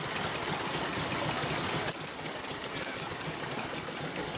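An engine running steadily with a rapid, even mechanical beat.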